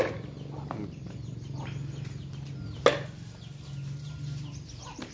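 Two sharp wooden clacks about three seconds apart, typical of a barong mask's hinged jaw being snapped shut, over a steady low hum, with faint chicken clucks near the end.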